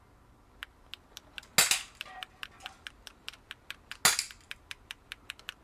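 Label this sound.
air pistol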